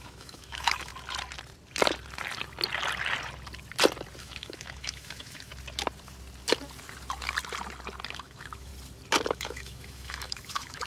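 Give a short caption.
Hands sloshing and splashing through shallow muddy water while picking out mud snails, with irregular sharp clicks and knocks throughout.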